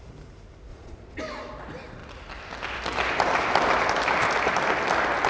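Audience applauding: the clapping starts a couple of seconds in, swells, and stays at full strength to the end.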